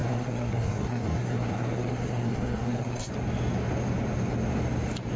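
A steady low droning hum with a hiss over it, like a machine or engine running close by, and two short clicks about two seconds apart in the second half.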